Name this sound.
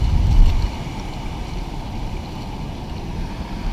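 river water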